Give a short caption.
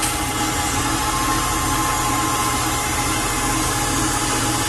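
KitchenAid Artisan stand mixer running steadily, its wire whisk beating frothy egg whites in the stainless steel bowl, with a few sharp clicks along the way.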